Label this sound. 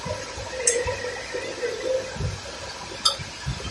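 metal clicks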